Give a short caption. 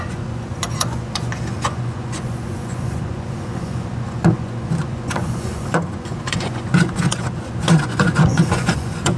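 Metal clicking, scraping and knocking of tools as a long bolt threaded into the stuck lower section of a 6.0 L Powerstroke high-pressure oil standpipe is twisted and pulled to free it from the head. The knocks are irregular.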